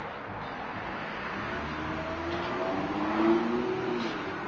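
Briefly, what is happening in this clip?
Road traffic passing outside.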